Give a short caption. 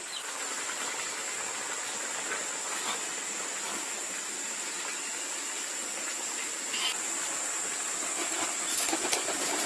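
A steady high-pitched drone of insects.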